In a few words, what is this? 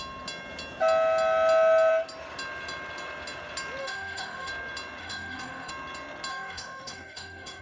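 train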